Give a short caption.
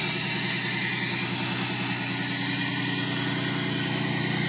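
6.7-litre Cummins turbo-diesel running steadily at high idle with the exhaust brake engaged, a constant drone with a high steady whistle over it.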